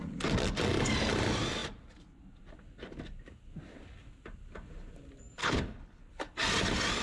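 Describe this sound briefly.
Cordless impact wrench hammering in bursts as it breaks loose and spins out the brake caliper mounting bolts.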